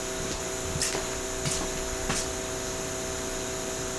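Steady electrical mains hum, with a few faint ticks and a sharper click near the end.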